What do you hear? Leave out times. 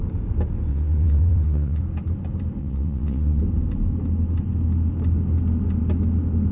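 Car road noise heard from inside the cabin: a steady low rumble of engine and tyres.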